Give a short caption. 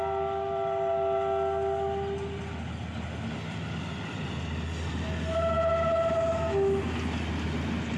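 Pakistan Railways RGE-24 diesel locomotive sounding its multi-tone horn as it approaches: one long blast.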